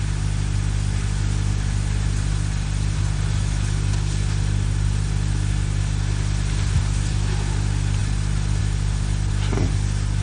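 Steady low mains hum and hiss of an old television soundtrack, with no other clear sound.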